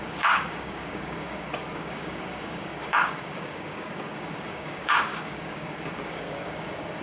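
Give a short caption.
Kitchen knife cutting through cucumber onto a wooden cutting board.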